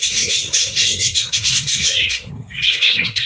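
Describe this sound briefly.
A group of budgerigars chattering and warbling in quick, continuous high chirps.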